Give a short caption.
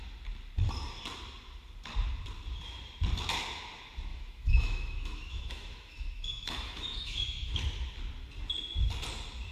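Squash rally: irregular sharp cracks of racket on ball and the ball hitting the court walls, with shoes squeaking in short high squeals on the wooden floor.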